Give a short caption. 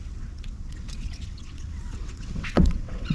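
Handling noise on a fishing kayak while a fishing reel is worked: a steady low rumble of wind and water, with scattered light clicks and ticks.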